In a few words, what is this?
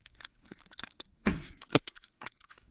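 cordless drill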